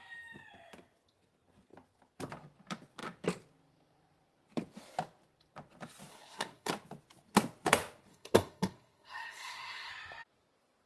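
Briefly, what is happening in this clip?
Plastic rice bins on small wheels being pulled out and handled on a wooden bookcase shelf: a run of sharp clicks and knocks of plastic on wood.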